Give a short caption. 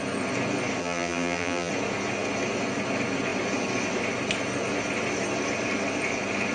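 Optimum D180 x 300 mini lathe running steadily under power, its chuck spinning while a tailstock-held drill bit bores into the workpiece: an even machine hum with a fixed whine.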